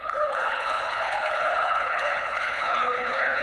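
An announcer's voice over a public-address system, drawn out in long held vowels, as when calling out players during team introductions.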